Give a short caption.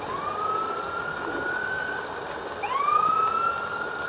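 Thunder from a nearby lightning strike.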